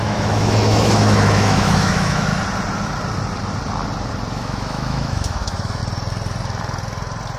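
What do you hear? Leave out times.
Motor vehicles driving past on the road one after another.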